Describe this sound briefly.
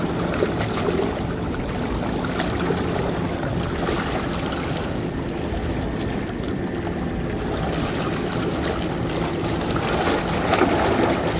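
Sea waves washing and splashing among concrete tetrapod breakwater blocks, swelling into four louder surges.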